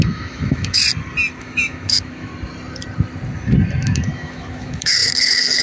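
Spinning reel's drag buzzing as a hooked fish pulls out line: a few short bursts, then one steady buzz of about a second near the end, over low rumbling knocks of handling.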